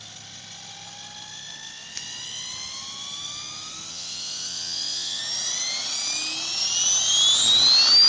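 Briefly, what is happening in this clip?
Electric RC helicopter, a Thunder Tiger X50-E with a Hacker Turnado 580KV brushless motor, spooling up on the ground.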